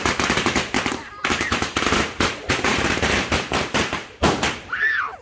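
A string of firecrackers going off in a rapid, irregular run of loud bangs that stops about four and a half seconds in.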